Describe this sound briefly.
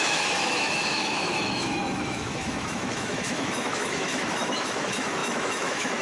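NR-class diesel-electric locomotives hauling the Great Southern passenger train.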